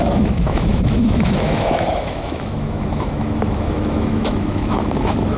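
Footsteps on a tarmac path with scattered light clicks and scuffs. From about halfway a faint steady hum comes in underneath.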